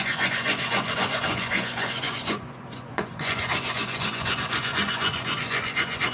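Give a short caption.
Wire brush scrubbing the rusty steel blade of an old masonry trowel in quick back-and-forth strokes, scraping off rust and black scale. A few light clicks and knocks come first.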